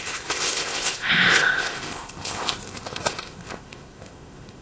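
Plastic-covered diamond painting canvas being handled, rustling and crinkling with sharp little crackles, with a brief higher tone about one and a half seconds in; the handling dies away after about four seconds.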